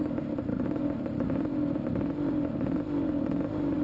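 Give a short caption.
ATV engine running at low speed.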